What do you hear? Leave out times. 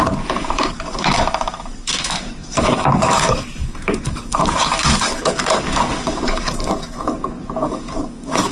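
Hand tools working on a bathroom wall outlet: a screwdriver backing out screws, with plastic and metal clicks, taps and scraping as a heat-damaged duplex receptacle is worked loose and pulled from its box.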